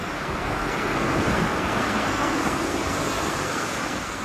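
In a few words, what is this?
motorcycle engine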